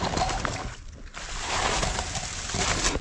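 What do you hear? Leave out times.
Hand-held berry-picking scoop with metal tines combing through bilberry shrubs, making repeated, irregular rustling and brushing strokes of leaves and twigs.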